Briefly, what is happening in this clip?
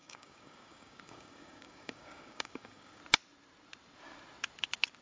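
Carrot being cut with a knife straight into a billy can of water over a campfire: scattered sharp snaps and small plops of pieces dropping in.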